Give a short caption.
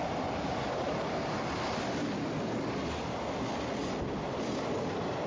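Long container freight trains passing at speed: the wagons rumble steadily and the wheels clatter over the rail joints.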